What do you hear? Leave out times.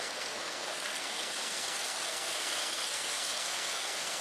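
Several O-gauge three-rail model trains running on tubular metal track: a steady rolling clatter of metal wheels on rails, with a faint steady motor whine.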